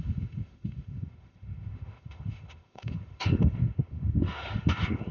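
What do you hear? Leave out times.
Wind buffeting a phone microphone in uneven low gusts.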